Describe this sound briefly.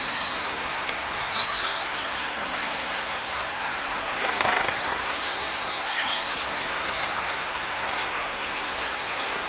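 Small wild songbirds chirping and calling: many short, high chirps, with three brief buzzy trills spread through, over a steady outdoor background hiss.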